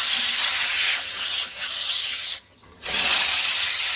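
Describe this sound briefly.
Aerosol spray can with a thin straw nozzle spraying onto a steel meat cleaver blade.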